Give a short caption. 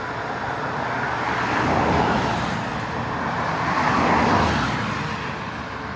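Road traffic: several vehicles pass one after another, each swelling up and fading away.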